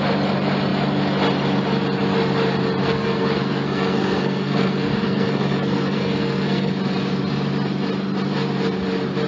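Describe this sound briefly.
International Harvester Cub Lo Boy tractor engine running steadily while plowing snow.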